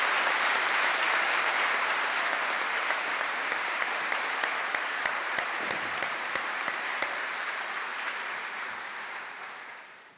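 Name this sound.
applause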